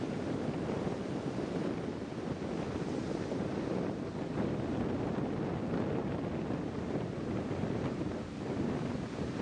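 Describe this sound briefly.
Heavy hurricane surf breaking and washing over the shore, a steady, dense wash of noise, with wind buffeting the microphone.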